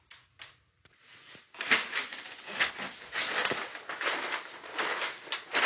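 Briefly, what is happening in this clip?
Footsteps crinkling and rustling over protective paper and plastic sheeting laid on the floor.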